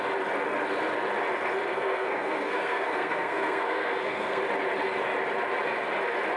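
Freight train passing close by: the steady rolling rumble and rattle of boxcars on the rails.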